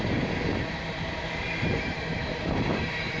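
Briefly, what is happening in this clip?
Freight train of open-top hopper cars rolling past close by: a steady rumble and rattle of steel wheels on rail, with sharp clacks now and then as wheels cross rail joints.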